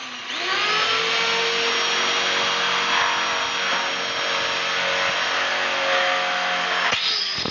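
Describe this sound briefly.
Handheld electric drill boring into a steel frame member, its motor whining under load.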